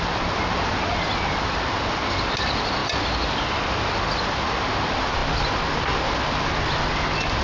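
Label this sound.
hand tool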